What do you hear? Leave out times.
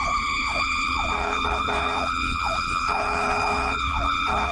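Fire truck's sirens heard from inside the cab during an emergency response.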